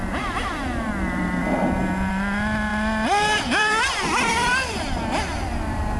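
Traxxas T-Maxx RC truck's small nitro engine running at low revs, then about three seconds in revving up hard in several quick rising surges as the truck pulls a wheelie, before settling back to a steadier, lower note.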